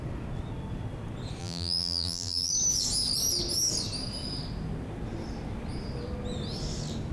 Khan al-Umdan, Acre - Khan al Umdan in Acre
Khan al Umdan in Acre